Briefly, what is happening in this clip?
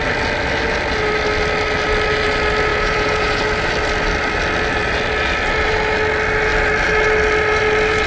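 Electric motor and gear drivetrain of a 1/10-scale Boom Racing BRX02 RC crawler whining steadily under throttle.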